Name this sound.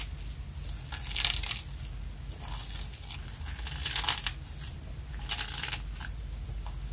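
slime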